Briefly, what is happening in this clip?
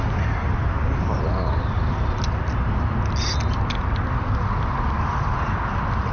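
Steady rumble of road traffic.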